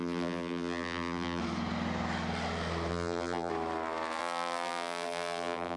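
Radial-engine propeller plane of the T-6 Texan type flying a low pass overhead: a steady engine drone whose pitch falls from about halfway through as it goes by.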